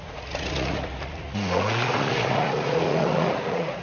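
A lifted Jeep Cherokee's engine revving under load as it climbs a rock ledge. The engine note jumps up about one and a half seconds in, climbs and holds, then falls away near the end.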